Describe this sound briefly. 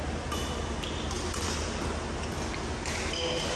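Court shoes squeaking in short chirps on a badminton court floor.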